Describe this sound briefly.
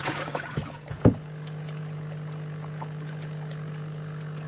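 Water splashing and trickling with small clicks as a fish is handled in an aluminum fishing boat.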